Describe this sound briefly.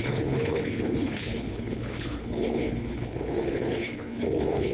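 Two pit bull puppies growling in play while tugging on a rope toy, with a few sharp clicks and knocks in between.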